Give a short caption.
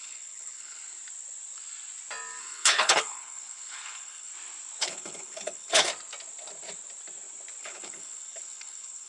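A steady, high-pitched insect chirring, with scattered sharp clicks, knocks and rattles of wires and wire nuts being handled and untwisted at a metal electrical box.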